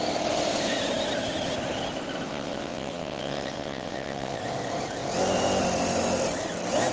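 Conley single-overhead-cam 4 HP V8 model engine running in an R/C model race boat under way on the water. It gets louder and its note changes about five seconds in, then rises sharply near the end.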